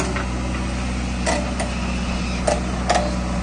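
JCB 3DX backhoe loader's diesel engine running steadily as the backhoe digs, with about five sharp metallic clanks from the bucket and its linkage.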